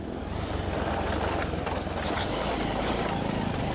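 Motorcycle engine running while riding a rough dirt track, under a steady rushing noise, with a few short knocks around the middle.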